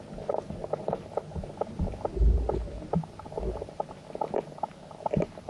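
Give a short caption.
Underwater sound in a carp and goldfish pond: irregular sharp clicks and pops over a steady low hum.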